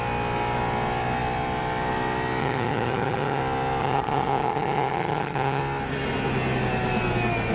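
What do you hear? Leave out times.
Apollo IE's V12 heard from inside the cabin, accelerating hard at high revs.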